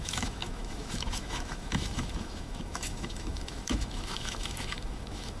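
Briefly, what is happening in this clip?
Plastic airbag connector on a steering-wheel clock spring being handled and clicked home.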